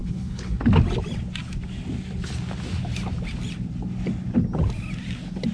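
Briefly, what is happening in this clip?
Hobie Outback kayak on the water: a steady low rumble with water sloshing against the hull and scattered small knocks and clicks.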